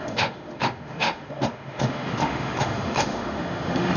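Hand hammer striking a red-hot steel sickle blade on an anvil block: nine sharp, evenly paced blows, about two and a half a second, stopping a little past three seconds in.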